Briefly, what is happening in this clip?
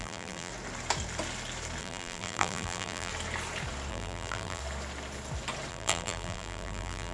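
Halved potatoes sizzling steadily as they fry in oil in a stainless steel frying pan. Several sharp metallic clicks of tongs against the pan as the pieces are turned.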